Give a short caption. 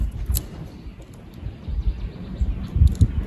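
Plastic kayak and paddle being worked through a shallow, snag-filled channel, the boat caught on the bottom or branches.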